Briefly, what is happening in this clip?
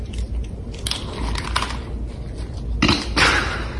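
Cats eating dry kibble from a bowl: irregular crunching and crackling bites.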